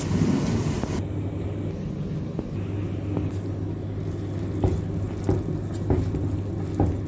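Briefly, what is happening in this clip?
Steady low motor hum throughout, with a few soft knocks and clicks as hands knead roti dough in a bowl.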